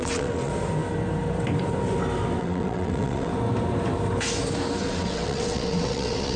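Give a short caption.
Steady rumble of an M7 electric commuter railcar heard from inside its small restroom.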